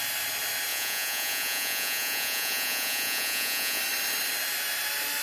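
Milwaukee cordless drill running steadily with a constant-pitch motor whine, turning a self-centering hinge drill bit to bore a screw pilot hole into the wooden door edge through the hinge.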